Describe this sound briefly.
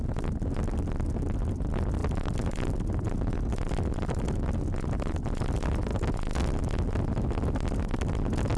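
Wind buffeting a camera microphone on a mountain bike going fast down a rough dirt track. Under it, steady rumble and rattle of the tyres and bike over the bumps.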